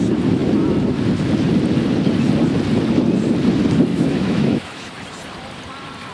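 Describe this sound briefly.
Strong wind buffeting the microphone over the wash of surf on a sea beach, a loud steady rumble.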